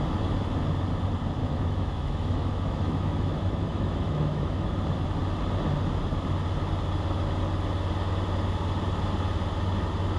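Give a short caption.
Single-engine light airplane's piston engine and propeller droning steadily in flight, heard from inside the cabin as a loud, even low hum.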